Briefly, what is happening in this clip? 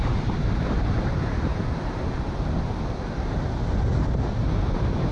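Wind rushing over the microphone of a camera carried on a paraglider in flight: a loud, steady low rumble of buffeting air.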